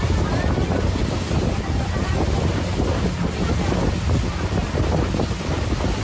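Small open speedboat under way: wind buffets the microphone heavily over the rush and slap of water against the hull.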